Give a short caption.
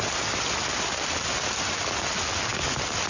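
Heavy rain falling steadily, a dense hiss with many single drops striking sharply and irregularly close by.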